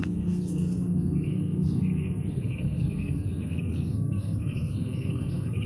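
A short high chirp repeated about three times a second, starting about half a second in, over a steady low rumble.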